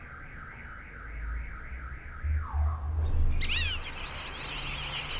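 Fulvous Whistling-Duck calling. A faint, quickly repeated call comes first, then from about halfway through come several sharp whistled calls that rise and fall in pitch.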